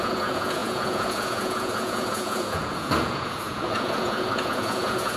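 Automatic double-wire chain link fence machine running, weaving diamond wire mesh: a steady mechanical clatter and hum, with one loud clank about three seconds in.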